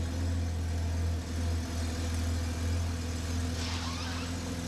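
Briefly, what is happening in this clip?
BMW E90 330i's straight-six running through a muffler-delete dual exhaust, idling steadily with a deep drone.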